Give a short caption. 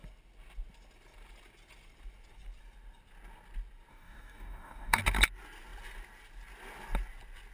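2012 Zero MX electric dirt bike riding over a rough, rocky dirt trail: a steady rolling rattle of tyres, chain and chassis, with several sharp knocks as it hits bumps and rocks.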